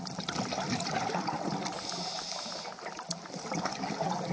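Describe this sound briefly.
Moving water.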